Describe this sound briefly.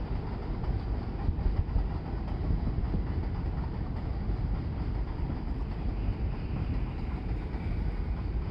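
R188 subway train on the elevated (7) Flushing Line running past, a steady rumble with the clatter of wheels over rail joints.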